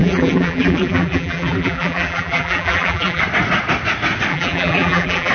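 Narrow-gauge passenger cars of the Cumbres and Toltec steam train rolling away over the rails: an even run of wheel clicks over the rail joints, a few per second, above a rumbling wash of wheel noise.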